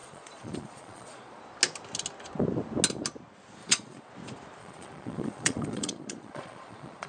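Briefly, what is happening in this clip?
Socket ratchet wrench clicking in short runs on the wheel bolts of a car wheel, with metal clinks of the socket as the bolts are wound in and tightened.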